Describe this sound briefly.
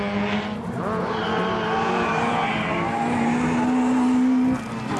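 Citroen Saxo rally car's engine revving hard, its pitch climbing and falling repeatedly with several sudden drops as the driver lifts off or shifts, while the car is thrown through tight turns with tyres squealing on the asphalt.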